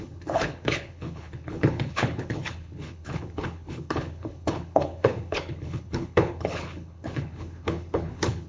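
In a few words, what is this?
knocking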